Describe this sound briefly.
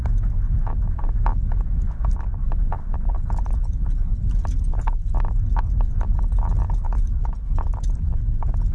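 Car driving, heard from inside the cabin: steady low engine and road rumble with frequent small clicks and rattles.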